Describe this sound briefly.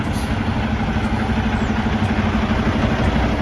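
Kenworth T680 semi truck's diesel engine idling steadily.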